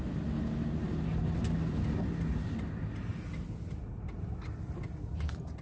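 A car driving: steady low engine hum and road noise, swelling slightly about a second or two in, with a few faint clicks in the second half.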